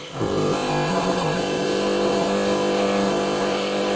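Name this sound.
brush cutter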